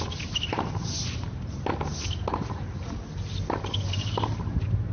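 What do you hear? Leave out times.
Tennis ball struck back and forth by racquets in a close-range volley drill.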